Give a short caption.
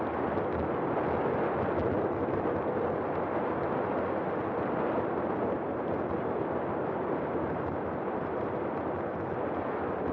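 Loud, steady wind rush buffeting the camera's microphone as a bicycle descends at close to 40 mph.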